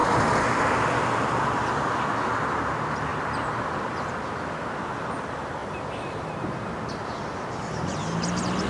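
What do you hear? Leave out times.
An engine running, rising in pitch, holding steady.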